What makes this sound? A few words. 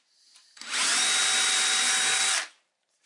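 drill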